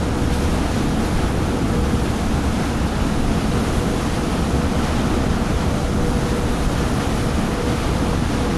Europa - Fairy to Norway
The recording is of an engine, that is not only nice to listen to but also makes quite a show, as it pumps alot of Water into the air.